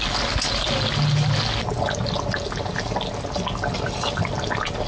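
Chicken curry in an aluminium wok: a steady hiss for about the first two seconds, then an abrupt change to the thin potato-and-chicken gravy boiling, with many scattered bubbling pops.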